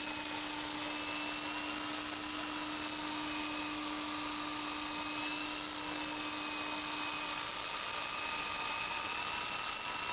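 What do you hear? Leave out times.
Handheld wall sander with a diamond cup disc grinding a concrete wall, run together with its dust extractor: a loud, continuous grinding noise with high motor whines that waver slightly in pitch.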